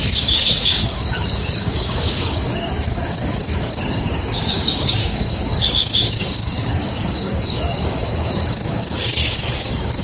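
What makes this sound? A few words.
insect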